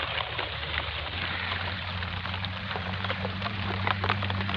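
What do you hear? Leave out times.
Rain pattering on the leaves and ground of a cauliflower field: a steady hiss dotted with many small drop ticks.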